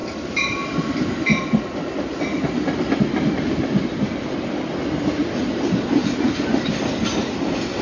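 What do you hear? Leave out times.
Metra bilevel commuter train passing close along a station platform.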